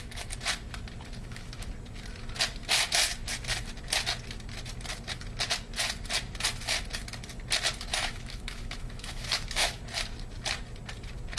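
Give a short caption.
ShengShou 8x8x8 puzzle cube turned fast by hand in a speedsolve: a rapid, irregular stream of plastic clicks and clacks as its layers snap round.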